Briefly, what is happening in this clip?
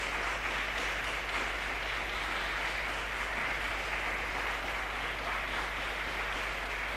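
Audience applause on a 1966 live concert tape, with a steady low hum under it.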